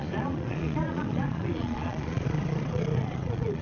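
A trials motorcycle engine running steadily at low revs, with voices talking over it.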